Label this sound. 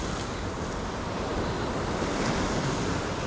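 ocean waves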